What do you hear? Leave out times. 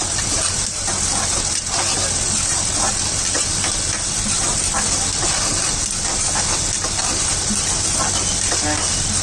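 Metal spoon stirring and scraping vegetables and sauce in an aluminium wok, with a steady sizzle of frying.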